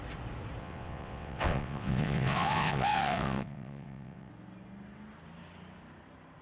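A car engine idles, a car door shuts about one and a half seconds in, then the engine revs loudly with high squealing for about a second and a half before cutting off suddenly. After that the car is heard driving away, its engine fading.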